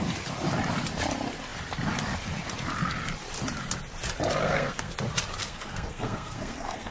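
Mountain gorillas grunting and calling as they climb in bamboo, with frequent clicks and rustles from the bamboo stems.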